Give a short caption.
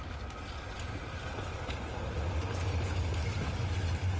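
A tram passing by on its rails.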